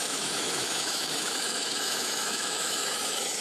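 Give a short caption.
Steam venting hard from a 2-6-0 live steam miniature locomotive.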